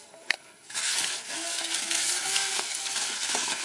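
Plastic poly shipping mailer being pulled open and handled, crinkling and rustling. A dense crackly rustle starts about a second in and carries on almost to the end.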